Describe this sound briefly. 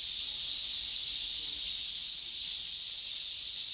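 A steady, high-pitched hiss.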